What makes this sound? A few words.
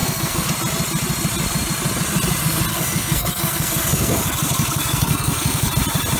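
sawmill engine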